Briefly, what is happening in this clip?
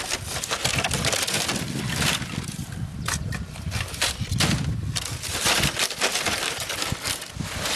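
Dry palm fronds and sticks rustling and crackling as they are handled and laid down, with scattered knocks of wood.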